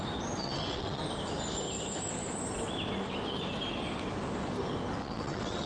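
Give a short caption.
Small birds singing.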